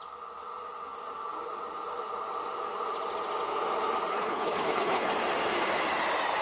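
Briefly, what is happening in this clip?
Czech Railways class 362 electric locomotive and its passenger coaches passing at speed.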